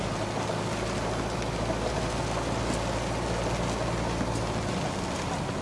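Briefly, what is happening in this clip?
Cabin sound of a Peugeot 504 driving on a rain-soaked road: a steady engine drone whose pitch shifts as the car speeds up and slows, over a hiss of tyres and rain.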